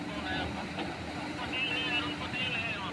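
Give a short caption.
Heavy mining machinery, a large hydraulic excavator and haul truck, running with a steady engine hum, with people talking in the background.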